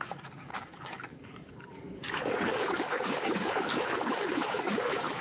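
Light clicks and rattles of plastic toys being handled in a plastic basket, then about one and a half seconds in, loud, steady splashing and churning as a muddy toy fire truck is swished in the water to wash the mud off.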